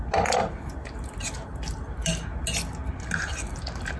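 A metal fork clinking against a glass mixing bowl of egg salad a few times as it is stirred, the loudest clink about half a second in.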